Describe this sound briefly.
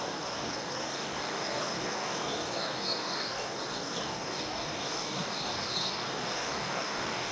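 Tropical dawn ambience.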